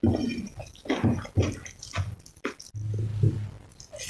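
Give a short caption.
Close, wet chewing of a mouthful of rice mixed with palak paneer, in irregular smacking clusters, with the squish of fingers gathering the rice on the plate.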